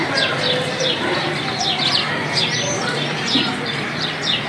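Small birds chirping: a steady run of short, high, falling chirps, about three a second.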